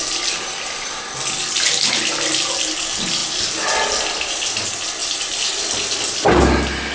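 Water running from a bathroom sink tap into the basin, with splashing as hands bring water up to a face. About six and a half seconds in comes a sudden loud, deep thump that dies away over about a second.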